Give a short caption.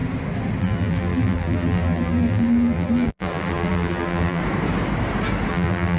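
Steady ambient rumble of traffic around an open-air street-food eatery.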